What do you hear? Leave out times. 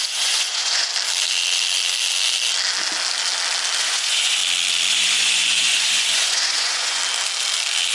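A belt sander runs with a steady hum while a wooden ladle blank is pressed against the belt.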